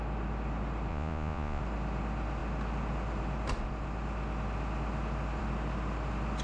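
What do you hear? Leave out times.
Farm vehicle engines running.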